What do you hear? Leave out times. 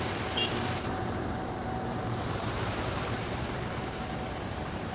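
KRL electric commuter train running past along the track.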